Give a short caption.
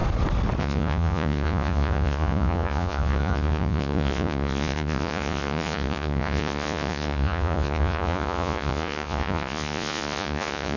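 Wind rushing and buffeting the microphone at an open car window at road speed, over the car's road noise.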